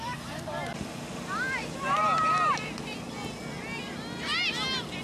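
Soccer spectators shouting from the sideline: one longer held call about two seconds in and a short, higher-pitched shout near the end, over a steady low rumble of wind on the microphone.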